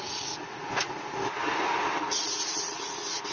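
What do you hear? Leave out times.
Hand-held turning chisel cutting a large wooden disc on a spinning wood lathe: a rough, uneven scraping of steel on wood over the steady hum of the lathe motor.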